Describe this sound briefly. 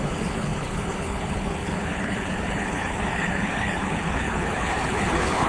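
Truck-mounted hydraulic loader crane's engine running steadily, a continuous low rumble, while the crane holds a suspended steel frame.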